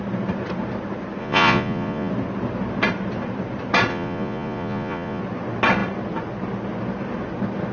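Cats' paws and claws knocking on a glass tabletop as two cats scuffle: four sharp clinking taps, the first about a second in and the loudest.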